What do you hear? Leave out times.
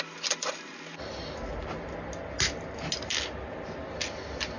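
Hard small parts and tools being handled on a workbench.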